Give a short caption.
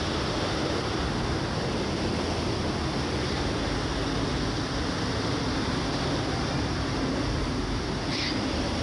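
Steady rushing of a waterfall and mountain stream in a rocky gorge, an even roar with no break.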